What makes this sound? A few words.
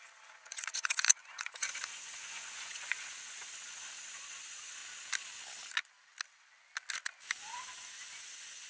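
heat gun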